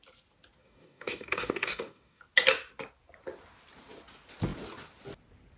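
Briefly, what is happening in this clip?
Small bottles being handled and set down on a glass table.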